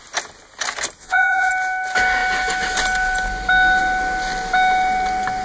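Keys jangling in the ignition of a 1995 Ford Mustang. About a second in, a dashboard warning chime begins and repeats about once a second. Just after that, the 3.8-litre V6 starts cold and runs at an idle that has not yet settled.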